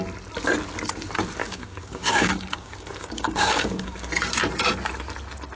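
A stirring utensil scraping and knocking against a cooking pot as oxtail stew and fresh vegetables are mixed together, with a few sharp clinks at uneven intervals.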